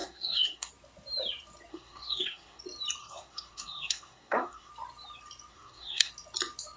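Close-up chewing of unripe sineguelas (Spanish plums): a quick series of mouth clicks and smacks about twice a second, with one louder crunch about four and a half seconds in.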